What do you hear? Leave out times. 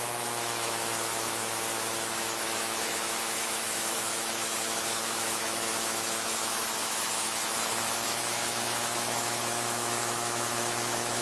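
Gyroplane's propeller engine running steadily under loud wind rush from the open-cockpit flight.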